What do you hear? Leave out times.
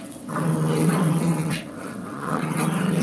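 Dogs growling in play while tugging on a rope toy.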